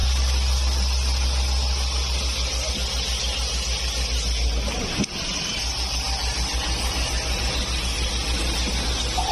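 Automated syringe assembly machinery running: a continuous even hiss over a low hum, with a brief break a little over halfway.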